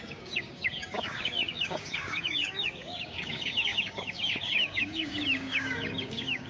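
A brood of young Aseel chicks peeping constantly: many short, high, falling peeps overlapping one another. A lower clucking call from an adult bird joins in the second half.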